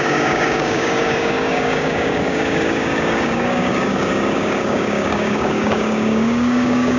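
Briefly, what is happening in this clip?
Outboard motor driving a flat-bottomed aluminum boat.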